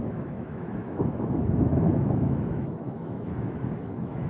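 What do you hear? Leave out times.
Rolling thunder.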